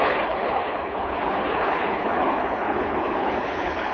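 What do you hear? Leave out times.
Eurofighter Typhoon's twin Eurojet EJ200 turbofans at takeoff power during the takeoff roll and climb-out.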